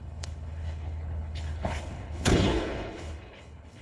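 The driver's door of a 2008 GMC Sierra 3500HD regular cab being shut from outside, one loud slam about two and a half seconds in that echoes briefly, after a few light clicks as the cab is left.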